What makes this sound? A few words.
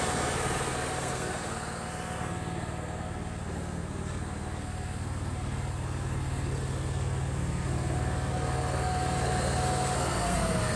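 generator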